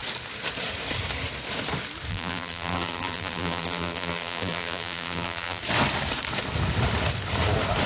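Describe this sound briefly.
Dry corn husks and leaves crackling and rustling as ears of corn are picked and husked by hand, with scattered sharp snaps.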